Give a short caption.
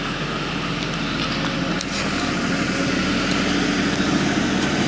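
Jaguar XJ40's straight-six engine idling after a cold start.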